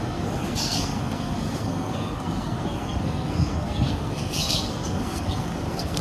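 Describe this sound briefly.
Birds squawking in short harsh calls.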